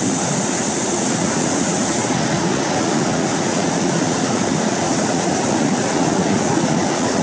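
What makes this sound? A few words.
waterfall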